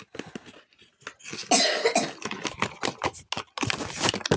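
Cardboard box and plastic wrapping rustling and scraping as a small speaker is pulled out of its packaging, a run of quick sharp clicks and crinkles, with one louder noisy burst about two seconds in.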